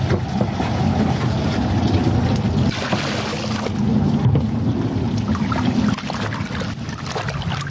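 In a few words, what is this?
water pouring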